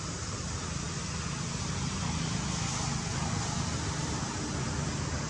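Steady background noise: a low rumble under a high, even hiss, with no distinct calls or knocks.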